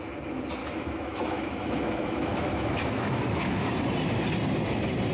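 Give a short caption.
London Underground train passing along the platform.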